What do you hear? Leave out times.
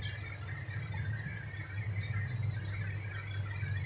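A cricket trilling steadily at a high pitch over a steady low hum, with no other event in the stillness.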